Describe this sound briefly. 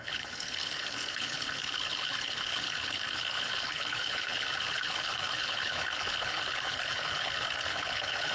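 Water rushing into a top-loading washing machine's tub as the fill cycle starts, heard from inside the closed tub: it starts suddenly.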